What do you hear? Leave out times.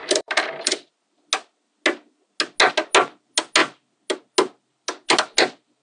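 Small magnetic balls clicking as they snap onto a block built of magnetic balls: a rattling run of clicks as a chain of balls is laid down.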